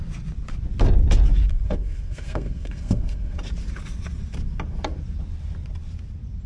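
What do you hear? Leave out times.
Hand-tool work on a pickup truck's brake and power-steering line fittings: scattered metal clinks, taps and scrapes.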